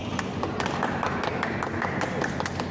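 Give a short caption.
Badminton play in a large hall: shoe squeaks on the court mat.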